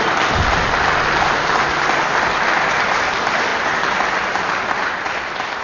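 Audience applauding steadily in a concert hall, the clapping thinning and fading away over the last couple of seconds.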